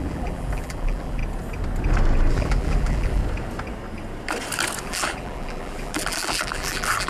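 A run of sharp clicks and knocks inside a car cabin, starting about halfway through, over a low rumble.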